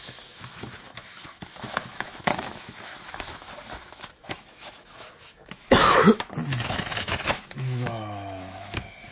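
Cardboard Amazon book-wrap mailer being handled and torn open along its perforated strip: rustling, scraping and small clicks, with a second of tearing about six and a half seconds in. A short, loud vocal burst comes about five and a half seconds in, and a low hummed voice near the end.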